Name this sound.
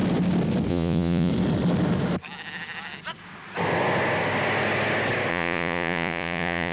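truck engine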